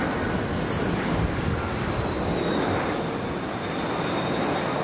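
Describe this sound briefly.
Jet engines of an Airbus A330 airliner on final approach to land.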